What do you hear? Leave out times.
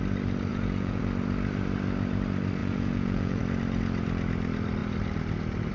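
Antique farm tractor engines running under load as they pull plows through a field.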